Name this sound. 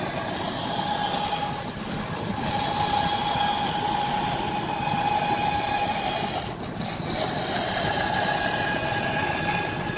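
band saw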